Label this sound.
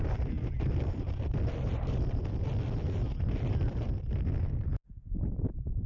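wind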